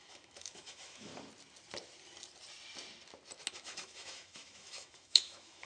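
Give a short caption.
Farrier's rasp filing a horse's hoof wall.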